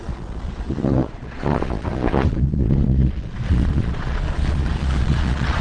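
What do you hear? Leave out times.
Wind buffeting the microphone of a skier's camera as he skis downhill, a steady low rumble, with the hiss of skis scraping over groomed snow swelling and fading with each turn.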